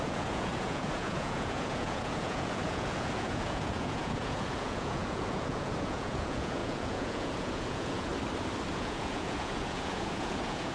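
Steady rushing of a fast-flowing stream fed by a waterfall, an even, unbroken wash of water sound.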